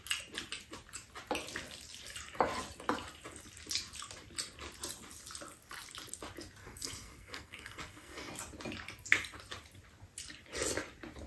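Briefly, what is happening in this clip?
Spoon and metal chopsticks clinking and scraping against a frying pan and ceramic bowls during a meal.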